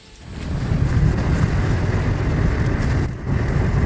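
Steady low rumble of a car driving, heard from inside the cabin, building up about half a second in, with a brief dip a little past three seconds.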